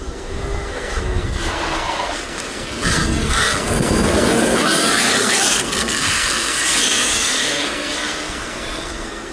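Radio-controlled car driving past on asphalt: its motor whine and tyre noise build up, are loudest about two and a half to five and a half seconds in, then fade as it drives away.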